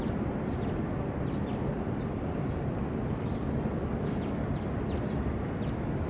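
A steady, even engine rumble, with faint short high chirps scattered through it.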